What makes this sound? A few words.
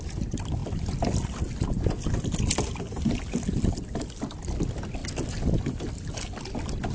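kayak paddling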